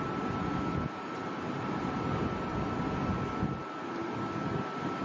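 Steady mechanical hum with a constant high-pitched whine.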